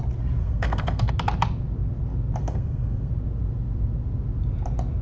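Typing on a computer keyboard: a fast run of about eight keystrokes about half a second in, with a few single clicks before and after, over a low steady hum.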